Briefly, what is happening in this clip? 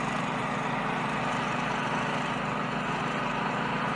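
Sharp clicks and knocks of metal equipment being handled.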